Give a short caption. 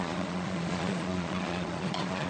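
Oil frying in a large aluminium cooking pot while a long metal ladle stirs, knocking sharply against the pot several times, over a steady low machine hum.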